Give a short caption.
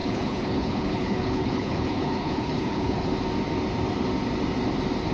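Diesel trains idling at station platforms: a steady engine drone with a constant hum.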